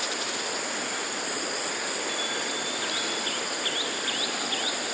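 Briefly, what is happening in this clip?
Steady high-pitched insect chorus over a soft hiss.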